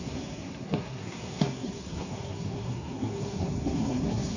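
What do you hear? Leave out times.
Passenger train coaches rolling slowly over a level crossing. The wheels rumble and knock over the rail joints.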